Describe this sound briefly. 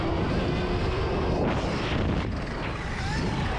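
Stark VARG electric dirt bike on the move: a loud rush of wind buffeting the helmet-mounted camera, with the electric motor's faint whine rising and falling as the throttle changes.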